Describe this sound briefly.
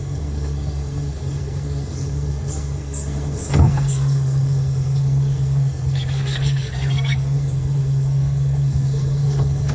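Steady low hum of an idling motor.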